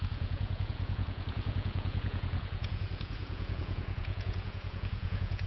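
Side-by-side UTV engine running steadily with an even low throb, under heavy rain hissing, with scattered raindrops ticking on the microphone.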